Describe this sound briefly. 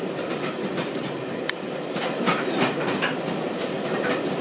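Heritage railway carriage running along the line, heard from inside the compartment: a steady rumble of the wheels on the track with irregular clicks and clacks over the rail joints.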